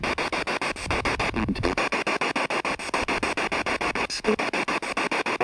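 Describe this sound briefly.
Ghost box (spirit box) radio scanning through stations.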